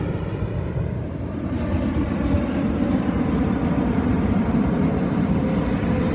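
Boeing 777 twin-jet airliners on landing approach: a steady low jet-engine roar with faint whining tones, growing louder about one and a half seconds in.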